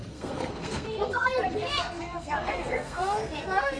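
Young children's high-pitched voices talking and exclaiming, starting about half a second in.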